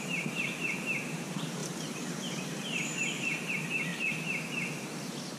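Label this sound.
bird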